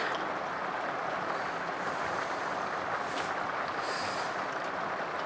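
Heavy rain falling steadily on a motorhome's roof and windshield, heard from inside as an even hiss, with a few brief louder swells of spatter.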